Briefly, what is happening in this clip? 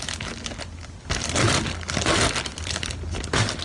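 Thin clear plastic bag crinkling and crackling as it is pressed and pulled to work sticky slime out of it, with sticky peeling sounds. The crackles come in irregular bursts.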